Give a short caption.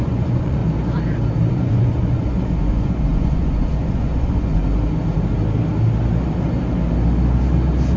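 Semi-truck diesel engine heard from inside the cab while driving, a loud low rumble whose pitch shifts now and then.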